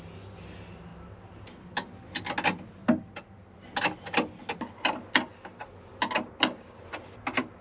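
Ratcheting wrench clicking in quick runs as nuts on a steel battery hold-down bracket are tightened, starting about two seconds in.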